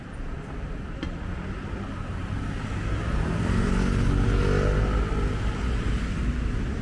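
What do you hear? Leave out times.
City street traffic: cars driving through an intersection and passing close by, their engines and tyres over a steady low rumble. Two vehicles pass louder.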